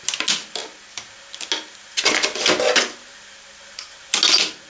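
Hard plastic pump attachments and fittings clicking and clattering as they are handled and lifted out of a cardboard box, in several short bursts with pauses between them, the loudest near the end.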